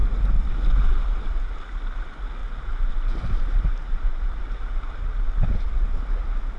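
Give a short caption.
Brown whitewater rapids rushing around a kayak, heard close up from a bow-mounted GoPro, with a gusty low rumble of wind and water buffeting the microphone.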